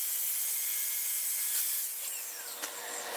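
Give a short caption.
Track saw running along a Festool guide rail, trimming the edge of a hardwood end-grain cutting board: a steady, fairly quiet whir with a held hum, broken by several abrupt cuts.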